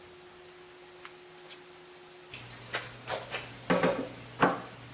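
Stained wooden frame strips being handled on a workbench: a few light taps early, then a quick run of sharp knocks and clicks from wood set down and shifted in the second half, over a faint steady hum.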